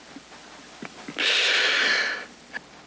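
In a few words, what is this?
breathing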